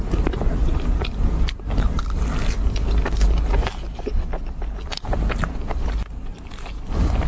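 Close-miked chewing of a soft cream-filled pastry: a run of wet mouth clicks and smacks over a steady low rumble.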